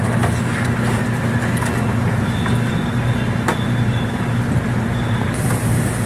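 An engine runs steadily with a low hum while a hoisted plastic tub tips whole tuna out onto ice, with a few short knocks; the sharpest comes about three seconds in, as the fish slide out.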